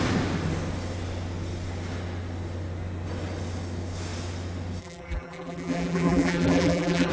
Steel press in action - recorded from outside the factory through an open window.
福岡県, 日本